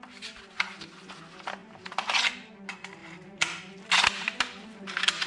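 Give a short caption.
Toy guns being handled: a string of hard plastic clicks and clacks.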